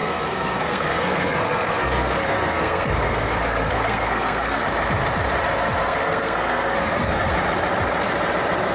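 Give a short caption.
Diesel engine of a MAN 8x8 military truck running steadily as the truck crawls through a deep rutted ditch.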